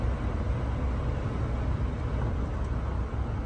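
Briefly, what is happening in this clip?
Inside the cabin of a 2012 Jeep Wrangler with its 3.6-litre Pentastar V6 accelerating hard toward 100 mph.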